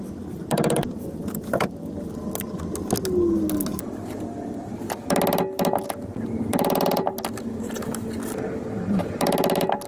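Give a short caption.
Work noise while a small battery cutoff switch is fixed to a wooden block.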